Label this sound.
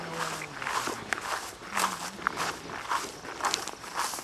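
footsteps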